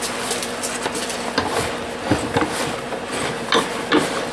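Cloth rustling and light taps as a wet shop rag is pressed and tucked around a starter generator held in a bench vise, with two sharp knocks close together near the end.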